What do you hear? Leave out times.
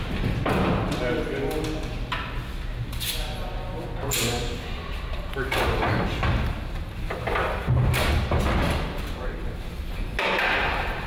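A work crew's voices in a large, echoing hall while cast dinosaur skulls are handled onto a metal mounting rig.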